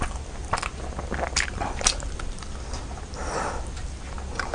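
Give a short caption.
A person chewing and biting close to the microphone, eating rice, curry and mutton rib meat by hand: many irregular sharp mouth clicks, over a steady low hum.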